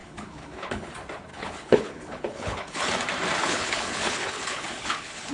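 Crumpled brown kraft packing paper rustling and crinkling as hands dig through it in a cardboard box, busiest in the second half, with a sharp tap about two seconds in.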